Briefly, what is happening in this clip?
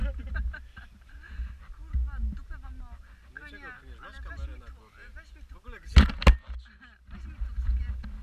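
Handling noise from a handheld camera: a steady low rumble with several sharp knocks.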